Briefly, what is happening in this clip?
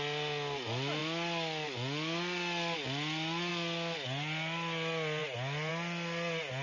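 Stihl chainsaw making the felling cut through a tree trunk.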